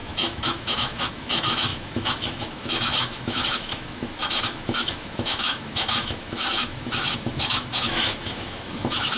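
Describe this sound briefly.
Pencil scratching on paper as cursive letters are written, in quick runs of short strokes with brief pauses between them.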